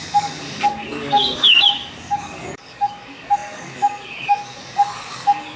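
Coppersmith barbet calling its repeated metallic 'tuk', one even note about twice a second. Another bird gives a louder chirping call about one and a half seconds in, and fainter higher chirps come and go.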